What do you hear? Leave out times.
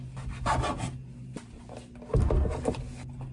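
Thin plastic bread bag crinkling and rustling as a loaf of sliced bread is handled, over a steady low hum.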